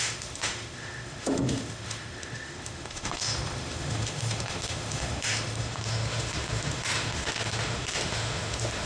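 Wood fire burning in a fireplace, crackling with sharp pops scattered irregularly over a steady low rush. About a second in there is a falling whoosh.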